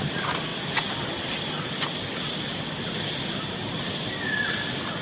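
Steady high-pitched chirring of crickets and other insects at dusk. Light footsteps click about twice a second in the first two seconds, and a brief faint whistle comes near the end.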